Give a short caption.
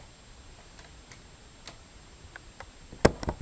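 A series of light clicks and taps as a CD/DVD is pressed onto a laptop's open optical drive tray.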